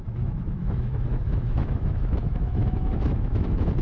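Heavy wind buffeting on the microphone of a camera riding on a fast-moving electric scooter fitted with a 7,000-watt motor: a loud, rough, steady rumble with crackle. A faint rising whine comes in about two and a half seconds in.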